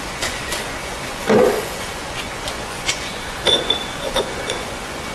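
Metal parts of a Kitagawa B206 power chuck being handled: a single clunk about a second in as a part is set down on the work table, then a few light metallic clinks, some with a brief ring.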